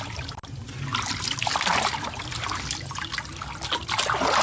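Shallow muddy pond water splashing and trickling as hands move through it, louder in two bouts, about two seconds in and near the end.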